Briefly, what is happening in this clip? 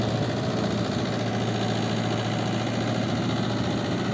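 Mahindra Yuvo 575 tractor's four-cylinder diesel engine running steadily under load while it drags a rotary tiller through flooded paddy mud.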